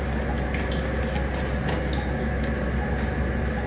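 Steady low hum of operating-room equipment, with a few faint clicks.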